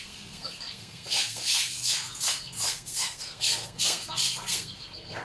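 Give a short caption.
Birds chirping continuously with quick, repeated calls.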